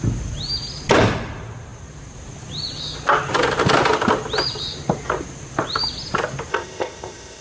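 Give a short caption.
Pneumatic nail gun firing nails into pine siding boards.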